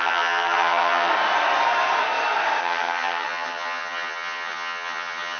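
A large indoor crowd applauding, the clapping dying down over the last couple of seconds.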